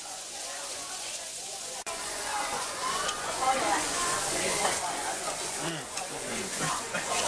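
Meat sizzling on a tabletop Korean barbecue grill, a steady hiss, with voices talking behind it.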